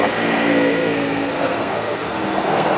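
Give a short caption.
People talking in conversation, with a steady background noise under the voices.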